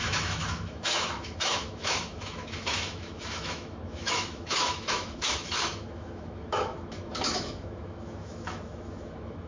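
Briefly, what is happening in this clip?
Aluminium basin and cooking pot clattering as they are handled.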